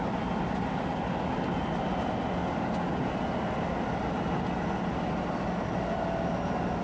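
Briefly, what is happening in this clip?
Keisei 3000 series electric commuter train running, heard from inside a passenger car: a steady rumble of wheels on rail and running gear, with a few faint clicks.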